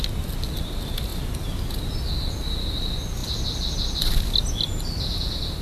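A songbird singing in the background: a run of high notes with quick trills from about two seconds in. A few sharp clicks near the start and one louder tap about four seconds in.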